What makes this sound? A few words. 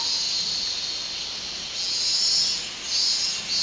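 cicada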